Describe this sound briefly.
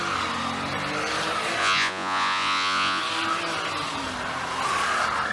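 Car drifting: the engine revs up and down again and again while the tyres skid in long slides.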